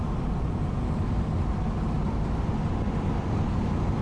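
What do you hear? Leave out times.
Steady engine and tyre road noise inside a moving car's cabin.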